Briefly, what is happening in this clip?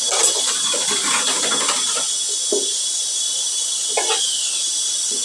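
Kitchen knives slid one by one into the slots of a wooden log knife block.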